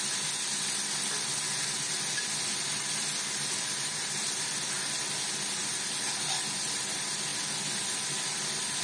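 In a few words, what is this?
frying prawns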